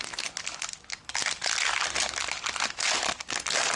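Foil wrapper of a baseball card pack being torn open and crinkled by hand, with louder bursts of crinkling about halfway through and near the end.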